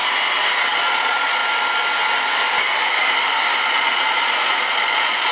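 Travel-size hair dryer with a diffuser attachment blowing steadily on its hot setting: a loud, even rush of air with a faint steady whine.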